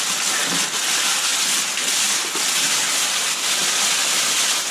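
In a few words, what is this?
rustling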